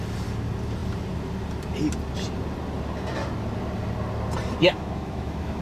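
Car engine idling at a drive-thru window: a steady low hum, with faint voices and a brief spoken word about four and a half seconds in.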